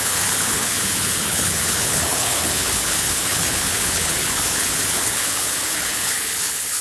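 Self-service car wash pressure wand blasting a high-pressure jet of water onto a car's side and the wet pavement: a loud, steady hiss of spray.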